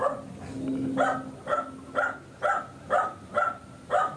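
A dog barking repeatedly: three quick barks, a pause of about a second, then a steady run of about two barks a second.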